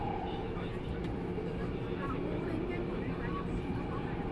Zhongxiao Road, Taipei - Blue Line (Taipei Metro)
Hong Kong tourists dialogue sound, from Sun Yat-Sen Memorial Hall station to Taipei Main Station, Sony PCM D50 + Soundman OKM II